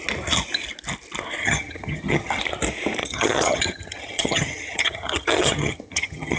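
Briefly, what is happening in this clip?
A person chewing crunchy breakfast cereal close to the microphone: a run of irregular crunches and mouth noises, with a few louder bites.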